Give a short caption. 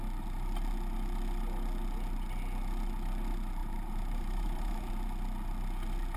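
Spec Racer Ford's four-cylinder engine idling steadily.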